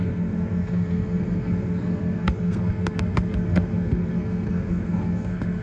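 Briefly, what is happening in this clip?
John Deere tractor engine running steadily under load, heard from inside the cab while pulling a tillage implement through corn stubble: a steady low drone.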